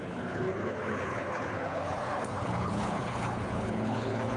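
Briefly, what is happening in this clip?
Racing cars' engines running hard, their pitch repeatedly climbing and dropping through gear changes as cars pass.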